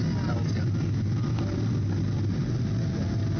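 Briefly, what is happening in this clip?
Jet airliner cabin noise heard from a window seat in flight: a loud, steady low rumble of the engines and airflow that holds an even level throughout.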